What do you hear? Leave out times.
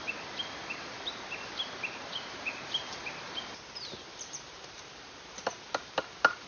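Small gas engine of a hydraulic log splitter running steadily as logs are split, with a couple of sharp cracks.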